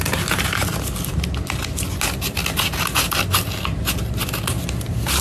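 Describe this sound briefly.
Sheets of thin patterned paper rustling, creasing and crinkling in the hands as they are folded into small packets.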